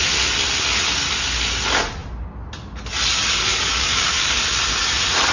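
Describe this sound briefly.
Air ratchet running bolts down on the cylinder head of an LY5 5.3L V8, snugging them toward zero lash.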